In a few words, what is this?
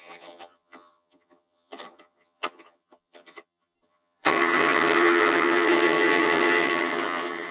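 drill press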